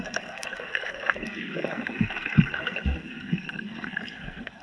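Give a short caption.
Water sloshing and gurgling close to the microphone.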